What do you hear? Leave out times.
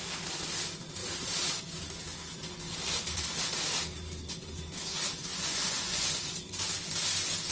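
Plastic packaging and bubble wrap rustling and crinkling as they are handled, in irregular surges.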